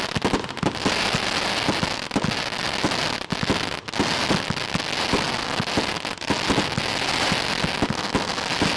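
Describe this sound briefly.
Rubro Transbomber 144's (RVW 561) 144-shot fireworks cake firing in rapid succession: launches and star bursts overlap into a dense, continuous crackle with hardly a break.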